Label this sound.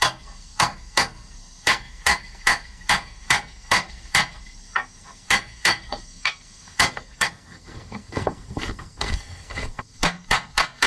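hammer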